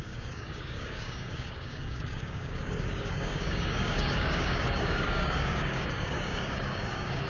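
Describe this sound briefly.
Street traffic: a motor vehicle engine approaching and passing close by.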